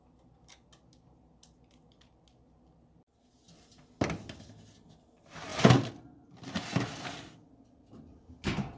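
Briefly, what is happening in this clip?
Kitchen handling noises: scattered small clicks and ticks.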